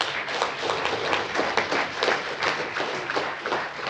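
A crowd applauding: a dense, irregular patter of many hands clapping.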